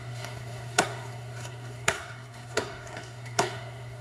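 Sharp single clicks, about one a second, from a 3/32-inch Allen wrench being turned in the retaining screw of a panel-mounted avionics unit as the screw is backed out to release the unit from its rack. A faint steady low hum runs underneath.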